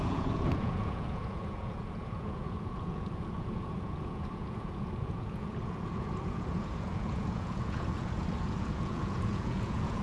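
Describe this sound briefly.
Mountain creek running over rocks, a steady rushing noise.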